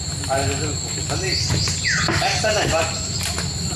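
Insects droning steadily at two high pitches, with faint voices and a single sharp knock a little after two seconds in.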